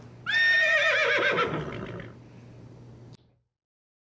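A horse whinnying: one high, quavering call that falls in pitch over about two seconds, then the sound cuts off abruptly.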